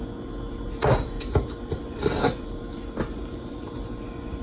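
Chef's knife slitting green chilies lengthwise on a wooden cutting board: one sharp knock of the blade on the board about a second in, then a few lighter taps and short scrapes.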